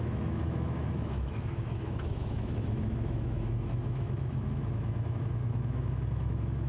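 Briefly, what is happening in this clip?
Mercedes-Benz Actros truck's diesel engine running at low road speed, heard from inside the cab: a steady, loud low drone as the lorry rolls slowly along.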